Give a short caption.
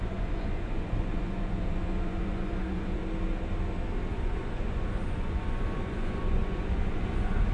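Onboard a JR West 201 series thyristor-chopper electric train accelerating, heard inside its motor car: the MT60 DC traction motors and gears whine in several tones that slowly rise in pitch, over a steady low rumble.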